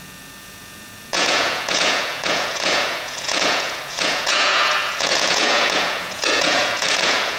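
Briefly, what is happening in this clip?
Battery-powered sound sculpture in a bucket, built around a mummified mouse, giving off sharp crackling scrapes.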